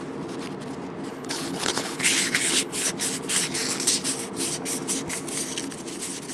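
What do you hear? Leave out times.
A small metal ring being scraped by hand with a small flat tool.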